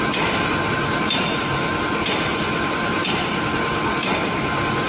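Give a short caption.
ALCK6163X1500 CNC lathe machining under coolant: a steady machine noise with a constant whine.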